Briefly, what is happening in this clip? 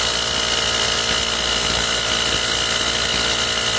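TOTAL TACLI2001 20V cordless single-piston air compressor running steadily, pumping air into a car tyre that started out completely flat.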